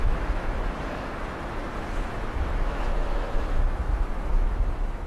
Vennford Reservoir windward shore - the trees sing and dance to storm eleanors tune
a small belt of mixed but mainly coniferous tall trees surround the beautifully small Vennford reservoir on Dartmoor. Storm Eleanor was doing her creative best and the trees were interpretive singers and dancers to her tune....truly magical.
Recorded on hand held Olympus LS5 with on-board mics
United Kingdom, 4 January